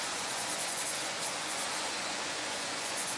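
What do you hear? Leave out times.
Coloured pencil scratching on drawing paper in rapid, irregular hatching strokes, over a steady hiss.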